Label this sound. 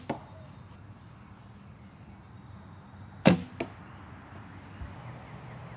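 bow and arrow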